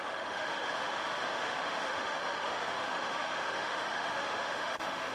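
Metal lathe running steadily while its cutting tool faces the front of a rifle action, a constant whir with a single faint click about four and a half seconds in.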